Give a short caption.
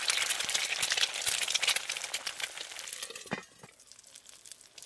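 Egg frying in hot mustard oil in a kadai.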